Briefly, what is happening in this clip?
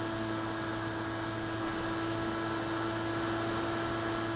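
Electric motor and propeller of a ParkZone Icon A5 RC plane in flight, heard from its onboard camera: a steady whine at constant pitch over a rush of wind noise.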